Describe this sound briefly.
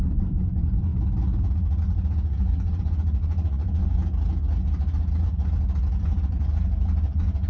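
Drag race car's engine, heard from inside the car.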